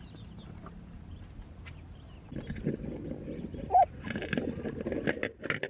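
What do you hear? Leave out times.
Eggs knocking against a steel wok as they are set into it.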